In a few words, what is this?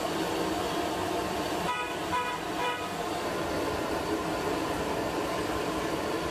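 horn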